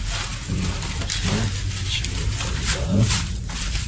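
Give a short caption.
Cut white paper strips rustling and crinkling in irregular bursts as they are wound by hand around a paper pole.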